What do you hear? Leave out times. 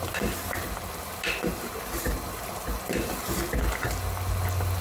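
Metal ladle stirring pork rib soup in a stainless steel pot, knocking against the pot several times with sharp clinks at irregular intervals.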